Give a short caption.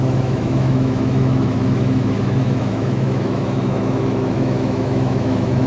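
Kubota T1600 riding mower's small two-cylinder diesel engine running steadily under load, with the rebuilt mower deck's blades spinning and blowing out chopped dry leaves; the freshly rebuilt spindles run as they should, without grinding.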